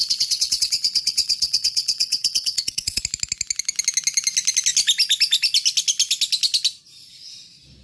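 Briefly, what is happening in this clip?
Lovebird ngekek: a long, rapid, evenly repeated high chattering trill.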